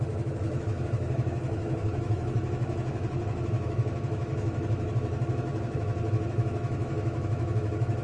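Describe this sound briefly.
IFB top-load washing machine running with its drum spinning: a steady low motor hum with a few steady tones above it, unchanging throughout.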